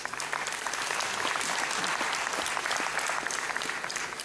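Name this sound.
applause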